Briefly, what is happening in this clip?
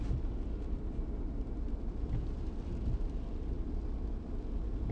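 Car driving on a rain-soaked road, heard from inside the cabin: a steady low rumble of tyre and engine noise, with a few light ticks.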